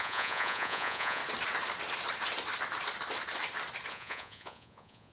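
Audience applauding, a dense patter of many hands clapping that fades away about four and a half seconds in.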